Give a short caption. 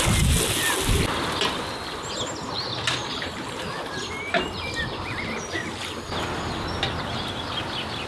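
A cheburek deep-frying in hot oil in a cast-iron kazan: faint sizzling with scattered crackles and pops.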